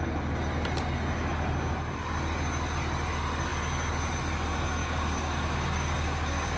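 Flatbed straight truck's engine idling steadily: an even low hum with a thin high whine above it. Two light clicks come about half a second in.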